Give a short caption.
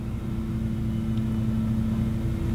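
A steady engine drone: a low held hum over a pulsing rumble, growing slowly louder, with a few faint ticks.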